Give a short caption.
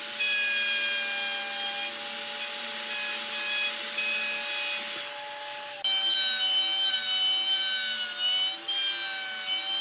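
Handheld plunge router running at speed and cutting a shaped recess into a solid wooden block: a steady high motor whine over the hiss of the bit chipping wood, its pitch dipping and wavering as the cutter takes load.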